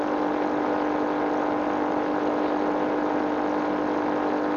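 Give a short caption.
Steady mechanical hum with one strong low tone and fainter higher tones above it, unchanging throughout.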